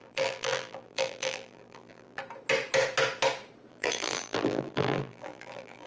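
Quick runs of sharp metallic clinks with a short ring, about four a second, as a wrench works loose the rusted lock nut of the exhaust muffler on a 1977 Briggs & Stratton Model 8 engine. A brief high squeak comes about halfway through.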